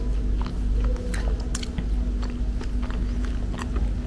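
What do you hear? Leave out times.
Close-up eating sounds: chewing and crunching, with scattered small clicks and scrapes of a plastic spoon in a paper bowl of mashed potato, corn and crispy chicken. A steady low hum runs underneath.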